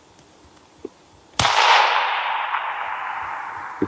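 A single shot from a .222-calibre hunting rifle about one and a half seconds in: a sharp crack followed by a long echo that fades away over the next two seconds.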